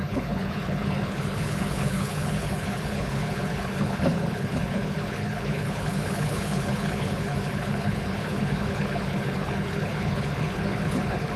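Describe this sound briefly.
Chicken deep-frying in a commercial fryer, the oil bubbling, over a steady low machine hum.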